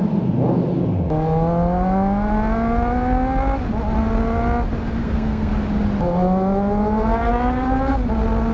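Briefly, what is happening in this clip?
2022 Kawasaki Z900's 948cc inline-four, fitted with an aftermarket exhaust, pulling hard through the gears.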